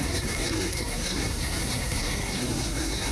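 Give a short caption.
Helicopter noise heard from on board: a steady, loud engine and rotor drone with a fast, even ticking beat from the rotor.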